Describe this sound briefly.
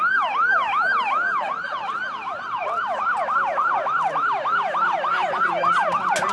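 Emergency vehicle siren in a fast yelp.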